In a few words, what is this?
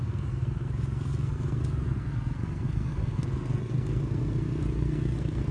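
engine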